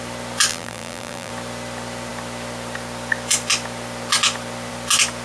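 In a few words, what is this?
combination lock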